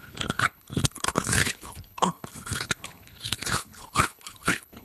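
Close-miked chewing of a plain deep-fried chestnut snack: a run of irregular crunches, some louder than others.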